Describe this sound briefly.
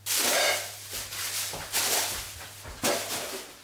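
Kitchen handling sounds.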